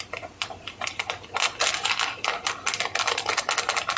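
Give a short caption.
Fountain pen nib scratching on paper while words and loops are written out, faint and in quick runs of short strokes, with a couple of brief pauses.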